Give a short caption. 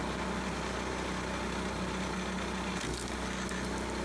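The small gasoline engine of a pitman arm wood splitter running steadily.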